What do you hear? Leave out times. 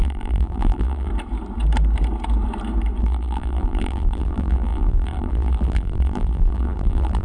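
Loud, low wind rumble buffeting the action camera's microphone as a mountain bike speeds down a dirt forest trail, with the tyres and bike frame rattling over the bumps.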